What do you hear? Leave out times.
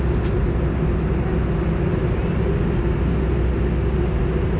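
Steady low rumble of cabin noise inside an Airbus A320 in flight, engine and airflow noise with a deep hum.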